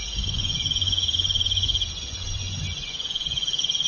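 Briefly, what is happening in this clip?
Insects chirping.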